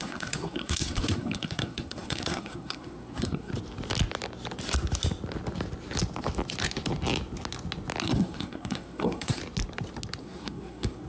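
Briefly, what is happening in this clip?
Irregular clicks, knocks and scrapes of plastic kitchenware being handled on a counter: a small food processor being opened up, with a few sharp knocks.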